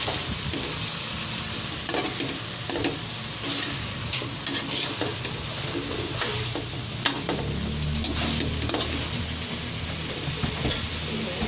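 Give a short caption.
Chicken pieces and corn kernels sautéing in a metal pan with a steady sizzle, while a metal spatula stirs and scrapes against the pan.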